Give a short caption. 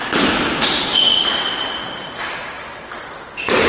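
Table tennis rally.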